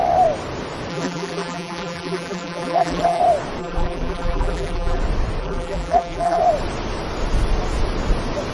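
Dove cooing: a short coo phrase about every three seconds, four in all, each a brief lead-in note and then a longer arched coo. Wind sounds throughout and grows into a low rumble about halfway through.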